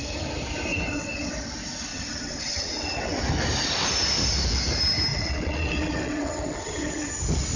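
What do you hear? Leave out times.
Intermodal freight train's flatcars, loaded with semi-trailers, rolling past at speed, with a high steady wheel squeal over the rumble and a few heavy knocks from the wheels.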